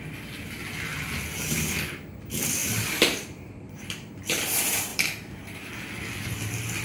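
A small toy radio-controlled car's electric motor and plastic gears whirring in several short runs, then a longer one near the end, with one sharp click about three seconds in.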